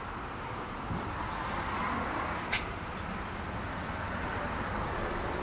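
Steady outdoor background noise of distant road traffic, swelling a little about one and a half seconds in, with a single click near the middle.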